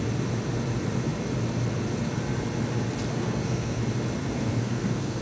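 Steady cabin noise of an MD-80 airliner in flight, heard from inside the cabin: a low, even drone from its rear-mounted Pratt & Whitney JT8D turbofans under the rush of air along the fuselage.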